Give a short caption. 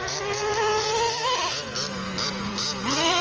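Traxxas Revo 3.3 nitro monster truck's small two-stroke nitro engine buzzing at high pitch, revving up and down over and over as the truck is driven hard.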